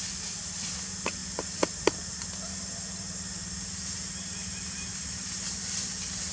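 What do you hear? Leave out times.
Outdoor forest ambience: a steady high hiss over a low steady hum.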